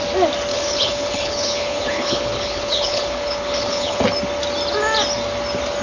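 Small birds chirping, many short high chirps scattered throughout, over a steady faint tone.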